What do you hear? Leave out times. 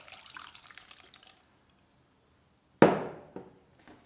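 Wet, squelchy sounds of soaked tamarind pulp being pressed and scraped with a silicone spatula through a stainless-steel mesh strainer, with small clicks of the spatula against the mesh. Early on there is a stretch of running liquid.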